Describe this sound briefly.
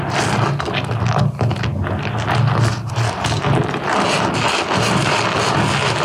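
Wet, soap-soaked sponge and mushy white soap squishing as hands squeeze and knead them in thick lather, an unbroken run of small crackles and squelches.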